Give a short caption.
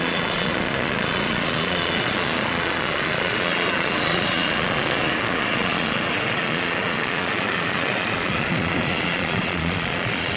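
Twin-turbine Airbus emergency medical helicopter running on the ground just after landing, main rotor turning: loud, steady turbine whine over the rotor's wash.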